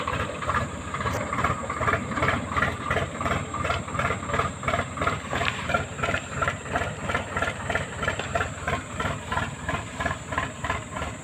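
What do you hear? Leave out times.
Tractor diesel engine running under load while pulling a reversible mouldboard plough through the soil, with an even pulsing beat.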